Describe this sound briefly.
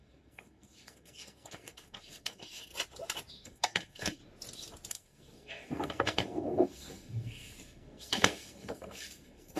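Irregular handling sounds: knocks, clicks and crinkling or tearing of packaging, with a few sharper knocks in between.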